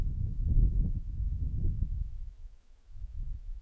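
Low rumbling and buffeting on the microphone, strongest in the first couple of seconds and fading after.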